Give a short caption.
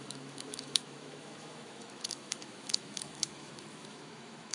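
Chipmunk gnawing at an in-shell peanut held in its paws: sharp little cracks and clicks of the shell, coming irregularly in short clusters.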